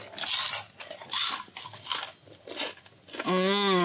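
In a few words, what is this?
spring roll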